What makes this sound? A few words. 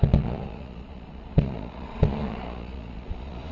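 fireworks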